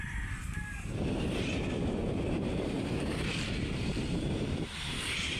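A rooster crowing in the background, with a loud rumbling noise that swells about a second in and eases near the end.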